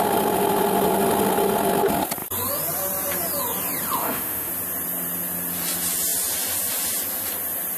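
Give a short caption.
CNC milling machine running, its spindle driving a three-degree taper cutter on a light finishing pass along an aluminium mould plate.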